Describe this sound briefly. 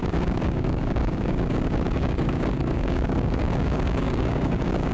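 Harley-Davidson Sportster's air-cooled V-twin engine running steadily at cruising speed, heard from the rider's seat with wind rushing over the microphone. The engine's pitch shifts a little a few times as the throttle changes.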